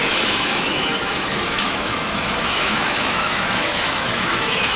Another recording of the same place. This time in the third floor of the building with a little different game structure.
international city scapes - topographic field recordings and social ambiences